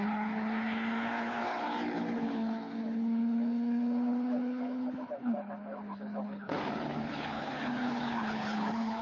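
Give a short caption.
Honda hatchback race car in the 1601–2000 cc touring class, its engine revving hard up through the gears: the pitch climbs steadily, drops at each shift and climbs again. Several passes follow one another with abrupt cuts between them.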